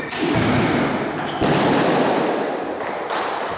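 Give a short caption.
Table tennis balls clicking off bats and table tops, with thuds and short squeaks, in a reverberant sports hall.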